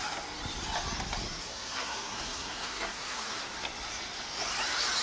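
10th-scale RC truggies racing on an off-road dirt track: a steady mix of small motors whining and tyres on the dirt, rising and falling as the trucks pass.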